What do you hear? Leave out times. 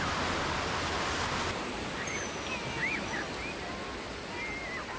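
Small waves breaking and washing up a sandy beach, a steady hiss of surf.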